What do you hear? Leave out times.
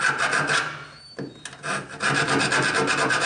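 Flat metal hand file rasping back and forth in a small drilled hole in a steel truck bed wall, in quick even strokes, enlarging the hole to fit an LED bed light.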